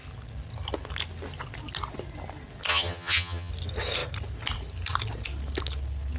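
A man chewing a mouthful of chicken curry and rice: wet chewing with about five sharp clicks and smacks, and a short squelch about four seconds in as his fingers work the curried chicken on the plate.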